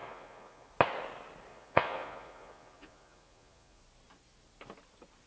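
Three distant shotgun shots about a second apart, each echoing away over the valley, from hunters shooting at thrushes at nearby shooting posts. A few faint clicks follow near the end.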